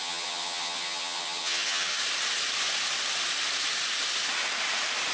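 Shallow stream running over rocks: a steady rushing of water that steps up louder about two seconds in.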